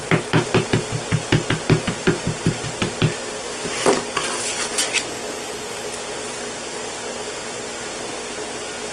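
Ink pad patted rapidly against a rubber stamp on a clear acrylic block to re-ink it: a run of light taps, about five a second for some four seconds. Then a single sharper knock, and cardstock sliding briefly on the desk.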